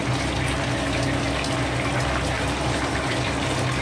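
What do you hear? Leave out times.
Cornstarch-thickened black-bean sauce simmering and bubbling in a wok, over a steady low hum.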